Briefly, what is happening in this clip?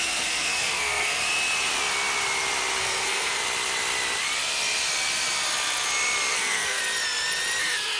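Bosch power drill boring a long bit down into a concrete wall footing, its whine wavering in pitch as the load changes.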